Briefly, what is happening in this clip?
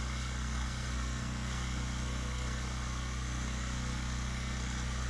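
DuroMax XP4850EH dual-fuel portable generator running on propane just after starting.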